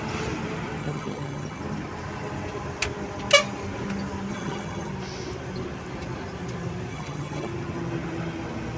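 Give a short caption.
Tata tipper truck's diesel engine and road noise heard from inside the cab while driving at steady speed.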